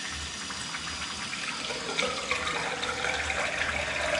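Water running into a park urinal and draining steadily down it after a stoppage has been cleared, the drain now flowing freely.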